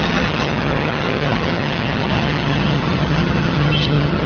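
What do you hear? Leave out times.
Diesel-electric locomotive running close by: a loud, steady engine drone over a broad rumbling noise.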